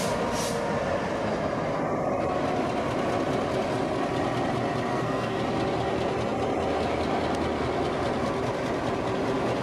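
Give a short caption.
Diesel freight locomotives passing close by, engines running steadily under the continuous rumble and clatter of wheels on rail.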